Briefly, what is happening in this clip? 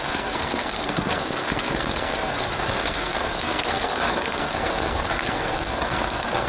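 Heavy rain falling steadily on leaves, ground and puddles.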